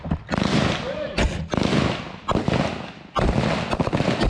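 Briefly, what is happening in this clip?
Rifle fire from several M4-type carbines on a range.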